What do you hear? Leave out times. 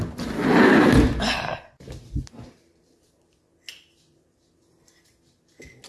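A sliding glass patio door rolling along its track and shutting with a thunk.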